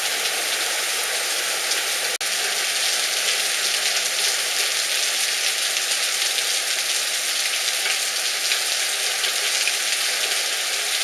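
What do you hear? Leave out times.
Heavy rain pouring steadily onto a flooded street: a dense, even hiss of drops that does not let up.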